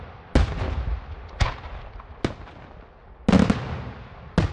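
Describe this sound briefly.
Daytime aerial fireworks shells bursting in an irregular series of sharp bangs, each trailing off briefly.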